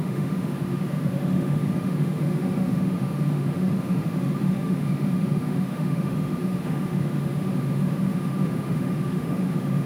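Steady cabin noise inside a Boeing 777-200 descending on approach with its flaps extended: an even, low rush of engines and airflow, with a thin steady whine above it.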